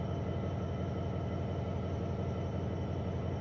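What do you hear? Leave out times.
A British Rail Class 66 diesel-electric locomotive idling at a standstill: its EMD two-stroke V12 diesel engine gives a steady, fast low throb, with a steady high whine over it.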